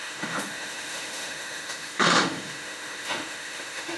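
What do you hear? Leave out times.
Three sharp knocks of cookware: a frying pan and utensils being handled on the stove.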